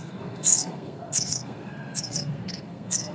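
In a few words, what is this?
nestling bird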